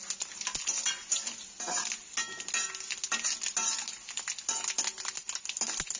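Garlic, mustard seeds and dried red chillies sizzling in hot oil in a metal kadai, with repeated scrapes and clinks of a metal spatula stirring against the pan, some strokes leaving a short metallic ring.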